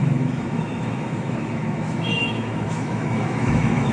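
Steady low background rumble and hiss with no speech, with a faint short tone about two seconds in.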